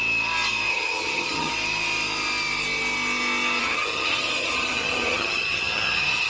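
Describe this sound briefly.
Circular saw plunge-cutting through a wooden tongue and groove siding board along a guide, its motor holding a steady high whine under load.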